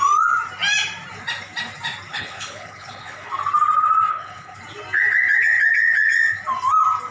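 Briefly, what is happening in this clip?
A poksay Hongkong laughingthrush singing loud whistled phrases, each a quick run of repeated rising-and-falling notes, in several bouts with short pauses between them.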